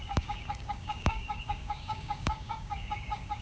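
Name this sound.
bird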